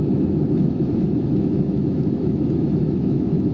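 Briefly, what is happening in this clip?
Steady low rumble of an Airbus A320-214's two CFM56-5B engines and airflow, heard from inside the passenger cabin.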